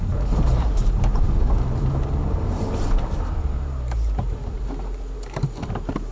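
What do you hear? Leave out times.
Renault Duster's engine revving up and down under load as the car spins its wheels and works to free itself from deep snow, with sharp knocks from the car.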